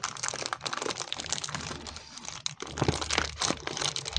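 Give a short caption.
Plastic courier mailer bag being torn open and crinkled.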